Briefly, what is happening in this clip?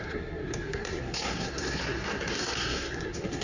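Coins being fed one after another into a retro curry-rice vending machine's coin slot, a run of irregular metallic clicks and clinks as they drop through the coin mechanism.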